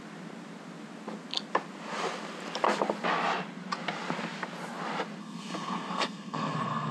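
Scattered knocks, clicks and short scraping noises, the loudest a sharp knock about two and a half seconds in followed by a few quick clicks. A steady low hum comes in near the end.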